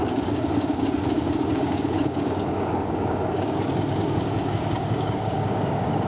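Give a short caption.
Diesel locomotive engine running steadily.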